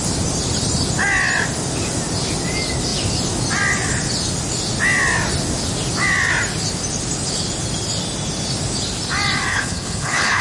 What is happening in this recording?
20210626.windy.crow.142
A crow caws repeatedly while flying, with noise from wind on trees. House Sparrow chirps also heard. Matched Stereo Pair (Clippy XLR, by FEL Communications Ltd) into Sound Devices Mixpre-3. Recorded on Revilla de Santullán (Palencia Province, N Spain)
nature, forest, summer, trees, cawing, crow, birds, field-recording, wind